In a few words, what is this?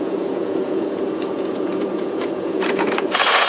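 air blow gun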